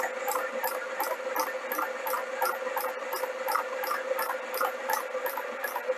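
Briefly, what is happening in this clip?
Reciprocating saw (Sawzall) running a test rig, cycling a 12-gauge shell in and out of a shotgun cartridge adapter and tripping a mechanical stroke counter on each cycle.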